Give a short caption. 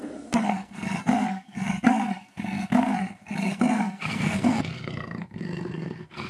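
Big cat vocalisations, cut together: a long roar falling in pitch.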